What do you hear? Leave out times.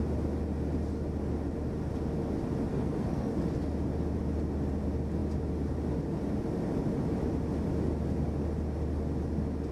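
Cabin noise of an Airbus A340-500 taxiing, its Rolls-Royce Trent 500 engines running at taxi power.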